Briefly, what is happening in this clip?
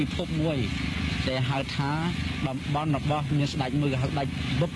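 Speech: a man giving a Buddhist dharma talk in Khmer, talking without a break.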